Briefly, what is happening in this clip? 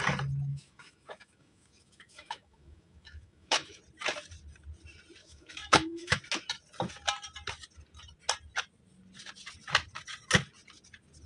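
Hand-cranked stainless steel pasta machine turning, its gears and rollers grinding and clicking in a rapid rhythm as a sheet of dough is pressed through.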